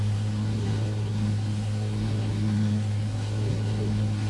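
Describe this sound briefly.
A steady low hum from the 1870s single-cylinder shop steam engine as steam is let in at its throttle valve.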